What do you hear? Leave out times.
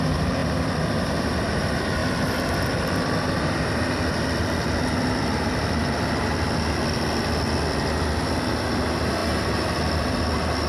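RoGator 1254 self-propelled sprayer's diesel engine idling steadily.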